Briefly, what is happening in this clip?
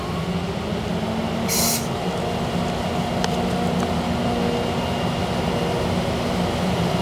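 JR East EF64 1001 DC electric locomotive hauling old-style brown passenger coaches past at low speed.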